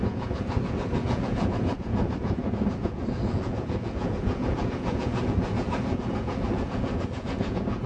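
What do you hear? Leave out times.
Heritage passenger train in motion, heard from a carriage window.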